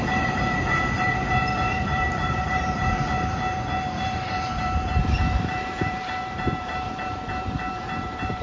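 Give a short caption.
A Metra bilevel commuter train rolling along the platform and pulling away.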